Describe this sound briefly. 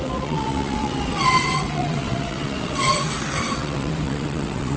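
Kintetsu electric express train pulling in and slowing beside the platform.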